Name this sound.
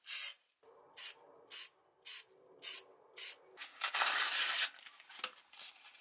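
spray can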